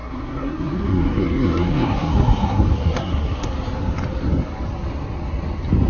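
Wind buffeting the microphone on a ferry's open upper deck, a steady low rumble with a few light ticks a little past halfway.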